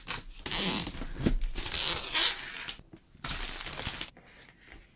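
Cardboard lid of a record box set being worked off its base, with cardboard and paper rubbing and crinkling in a long stretch and then a shorter one.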